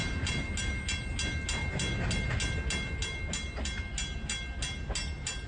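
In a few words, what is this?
crossing bell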